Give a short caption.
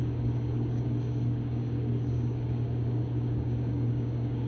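Steady low mechanical hum, like a fan or small appliance motor running, with a few light clicks.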